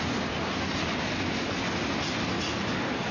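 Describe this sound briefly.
Double-stack intermodal well cars rolling past: a steady rumble of steel wheels on rail, with rhythmic clicking as the wheels cross rail joints.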